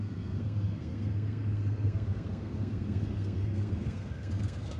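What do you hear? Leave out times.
Double-stack container well cars of a freight train rolling past close by: steel wheels on the rails making a loud, steady rumble.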